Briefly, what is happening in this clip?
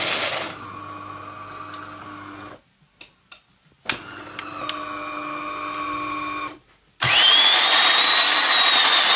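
AEG Caffè Silenzio bean-to-cup espresso machine running a brew cycle: a few short motor runs.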